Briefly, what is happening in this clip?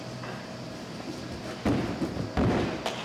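A gymnast tumbling down a sprung tumbling track and landing on the mats.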